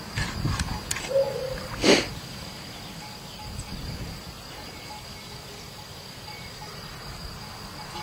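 Insects chirring steadily on one high note, faint. A brief sharp noise sounds about one and a half seconds in, with a few faint clicks before it.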